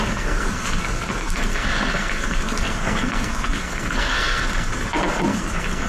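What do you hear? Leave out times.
Instant ramen with an egg simmering in a pan on a gas stove, a soft steady bubbling.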